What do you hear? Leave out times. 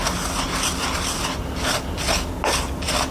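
Wooden spoon stirring a dry, crumbly flour mixture in a mixing bowl: a steady scraping rub.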